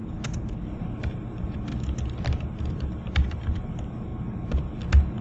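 Typing on a computer keyboard: scattered, irregular keystrokes as a short line of text is entered.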